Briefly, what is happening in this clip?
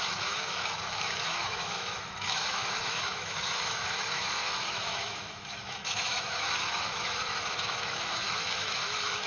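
HSP Pangolin RC rock crawler's electric motor and geared drivetrain running steadily as it crawls through wet mud and over rocks, with mechanical grinding and clicking from the gears.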